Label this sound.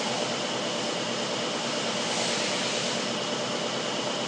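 background hum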